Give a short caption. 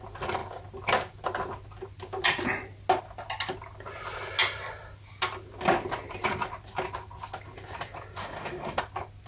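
Screws being driven by hand with a screwdriver into the plastic body of a Bigtrak toy, with irregular small clicks and scrapes of the screwdriver and plastic parts being handled.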